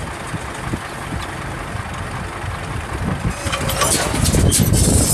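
Farm tractor engine running, with irregular knocks and rattles that grow louder from about halfway through.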